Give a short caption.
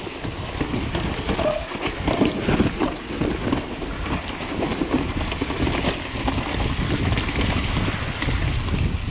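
Mountain bike being ridden over a wet, muddy trail: steady wind buffeting on the camera's microphone with the low rush of tyres through mud and wet leaves, and frequent small rattles and knocks from the bike over bumps.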